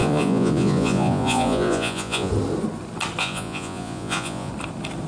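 Scattered light clicks and taps of small metal screws being taken out of a plastic extension-board socket and set down on a tabletop.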